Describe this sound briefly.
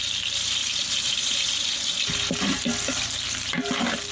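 Sliced onions sizzling in hot oil in a large aluminium pot, stirred with a metal ladle that scrapes and clinks against the pot.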